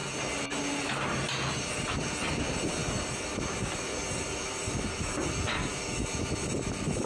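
Automatic hydraulic concrete block molding machine running: a steady machine hum under irregular metallic clattering and knocks, thickest in the last few seconds.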